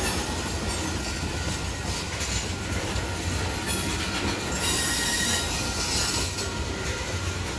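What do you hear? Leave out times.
Freight train of tank cars and covered hoppers rolling past at close range.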